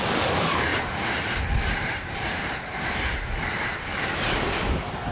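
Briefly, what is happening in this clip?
Amtrak Acela high-speed electric trainset passing at close to 100 mph.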